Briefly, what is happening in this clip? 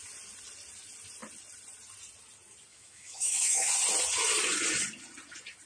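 Water being poured jugful by jugful into a kadai of sautéed vegetables, adding the cooking water for rava kichadi. A soft, steady pour runs through most of it.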